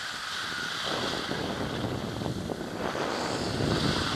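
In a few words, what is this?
wind and skis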